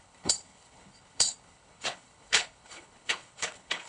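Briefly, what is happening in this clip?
Sharp, irregular taps and clicks as a paintbrush is cleaned.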